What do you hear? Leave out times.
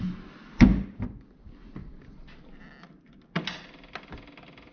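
A few handling clicks and knocks.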